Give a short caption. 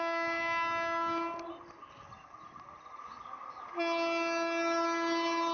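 Indian Railways WAP-4 electric locomotive's horn sounding two long, steady blasts.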